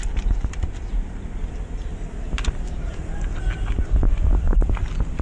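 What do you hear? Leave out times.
Wet rough agate stones clicking and knocking against one another and the pebbles around them as they are picked up and handled, over a low handling rumble. The knocks come irregularly.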